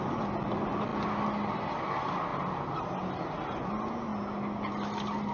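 Steady road noise and engine hum from inside a car driving at highway speed.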